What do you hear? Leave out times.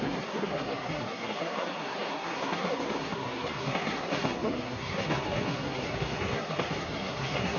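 JR Freight EF210 electric locomotive and its container wagons rolling past, climbing a steep grade under power.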